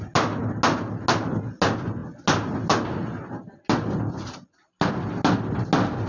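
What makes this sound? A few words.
hammer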